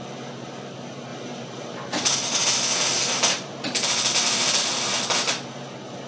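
Two MIG welds on a steel gate frame, each about a second and a half of crackling arc, starting about one and a half seconds in and again about three and a half seconds in, over a steady low shop hum.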